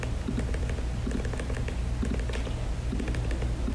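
Soft typing on a MacBook laptop keyboard: an irregular run of faint key clicks over a low steady hum.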